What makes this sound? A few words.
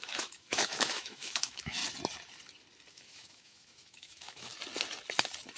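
dry leaves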